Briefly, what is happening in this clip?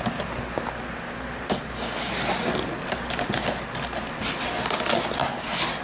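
Folding knife blade slicing packing tape along a cardboard box's seam.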